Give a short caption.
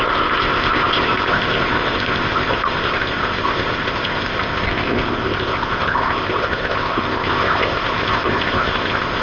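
Underwater sound picked up by a camera in its waterproof housing: a steady muffled hiss with scattered small clicks.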